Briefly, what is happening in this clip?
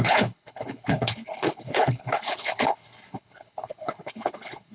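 Shrink-wrap being slit and torn off a 2016 Topps Strata baseball card box and the box opened, a run of short crinkling, tearing bursts.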